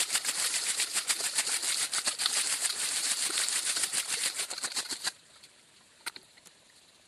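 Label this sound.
water splashing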